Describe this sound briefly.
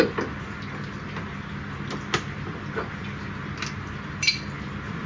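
Light metallic clicks and clinks, a handful at irregular moments, as a cutting tool is fitted into a mini mill's spindle collet by hand, over a faint steady low hum.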